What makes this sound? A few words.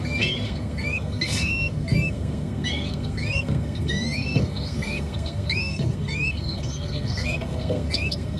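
finch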